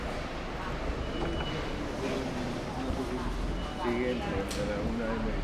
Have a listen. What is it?
Sound effects > Human sounds and actions
20250326 MercatSantAndreu Humans Commerce Quiet Nice
Urban Ambience Recording in collab with Martí i Pous High School, Barcelona, March 2025, in the context of a sound safari to obtain sound objects for a sound narrative workshop. Using a Zoom H-1 Recorder.
Nice, Humans, Commerce, Quiet